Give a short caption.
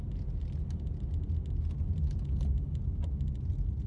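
Car driving on a snow-packed road, heard from inside the cabin: a steady low rumble of engine and tyres.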